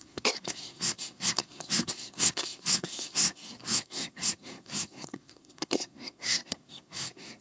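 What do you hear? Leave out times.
A newborn baby sucking on a pacifier, close up.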